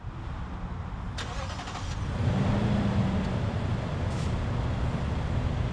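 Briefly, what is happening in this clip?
A 2021 Lexus GX460's 4.6-litre V8 pulling the SUV down the road, mixed with tyre and wind noise, heard from inside the cabin.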